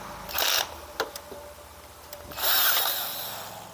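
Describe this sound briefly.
Handheld power drill/driver running in two short spurts with a rising-and-falling whine, fastening bolts during reassembly.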